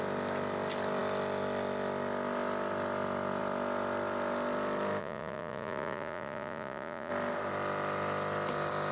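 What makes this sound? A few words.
sprayer pump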